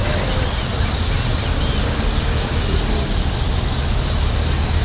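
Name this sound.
insects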